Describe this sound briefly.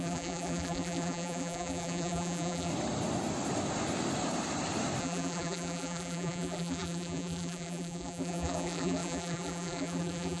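Breaking surf and rushing wash, with wind buffeting the microphone in a steady deep rumble.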